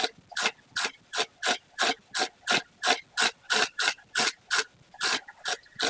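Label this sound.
sewing machine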